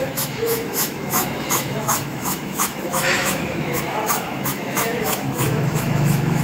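Wooden ice cream stick dabbing and scraping paint onto paper in short strokes, about three a second. A low hum comes up near the end.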